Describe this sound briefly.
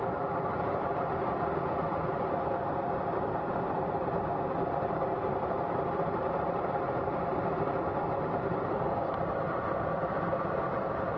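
Steady, unchanging drone inside the cockpit of a Colomban CriCri Jet in flight: the small jet turbines running, with a few held tones over airflow noise.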